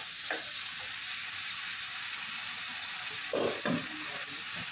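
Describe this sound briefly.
Chicken and sliced onions sizzling in a nonstick kadai while a wooden spatula stirs and scrapes through them, knocking lightly against the pan.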